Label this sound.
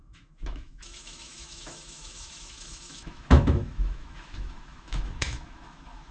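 water tap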